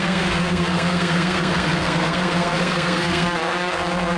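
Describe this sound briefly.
Remote-controlled camera drone's motors and propellers heard from the onboard camera, running steadily in flight with a wavering hum.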